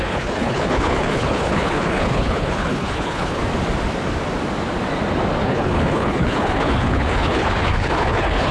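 Ocean surf washing and foaming over shoreline rocks, a steady rushing noise, with wind buffeting the microphone.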